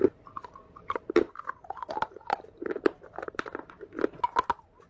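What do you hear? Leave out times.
Close-miked biting and chewing of hard, crunchy pieces of baked clay: a dense run of crisp cracks and crunches.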